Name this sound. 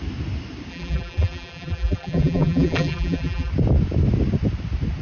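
thunder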